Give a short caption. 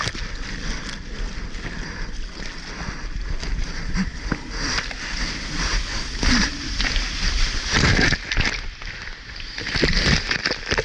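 Shorebreak waves and whitewater splashing and churning around a bodyboard at water level, with about four louder rushes of breaking foam washing over the camera.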